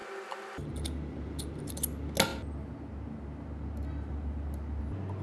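Small drill running steadily as it bores through a thin aluminium bracket, stopping abruptly about half a second in. Then a few light metallic clicks and clinks as small aluminium parts are handled and fitted onto an aluminium frame, the loudest about two seconds in.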